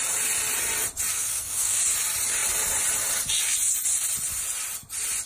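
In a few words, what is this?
spray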